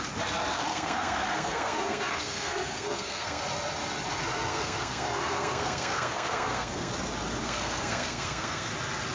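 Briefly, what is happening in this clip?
Coin-operated water cannon shooting a steady hissing jet of water at the targets of an arcade shooting game.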